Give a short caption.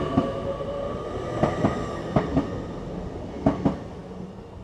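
A Class 8xx IET electric multiple unit running past on the platform line.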